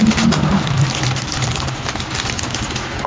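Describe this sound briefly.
Clear plastic parts bag crinkling and rustling as it is handled and emptied, with small plastic and metal kit parts clicking and tapping as they are set on a cutting mat.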